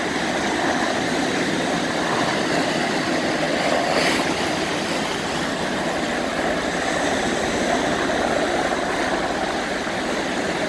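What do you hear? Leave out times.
UH-60 Black Hawk-type helicopter flying low, its rotor and engines making a steady noise.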